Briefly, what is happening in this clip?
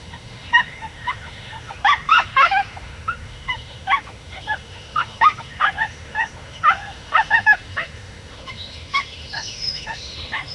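Coyote vocalizations: a rapid run of high yips and barks.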